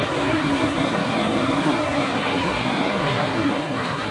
vancouver, davie street, subway construction
sound of work at a big street construction for the new vancouver airport subway
soundmap nrw: social ambiences, art places and topographic field recordings
davie street corner to mainland